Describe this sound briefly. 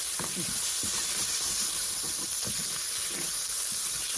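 Diced meat sizzling as it browns in hot rendered fat in a stainless steel pan, stirred with a wooden spoon that scrapes and knocks against the pan now and then.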